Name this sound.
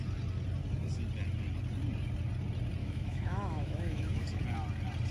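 engine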